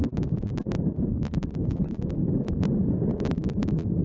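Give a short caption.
Outdoor recording of a large flock of golden plovers wheeling overhead: a dense low rush full of sharp crackling clicks.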